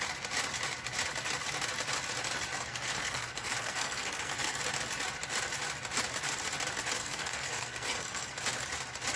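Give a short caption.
Brother KG-93E garter carriage running slowly along the needle bed of a Brother knitting machine: a steady motor whir with frequent clicks as it works the stitches.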